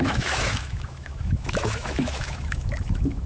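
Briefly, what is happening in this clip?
Wind gusting on the microphone and water slapping against the hull of a small wooden fishing boat at sea, over a low steady hum, with scattered short knocks and splashes.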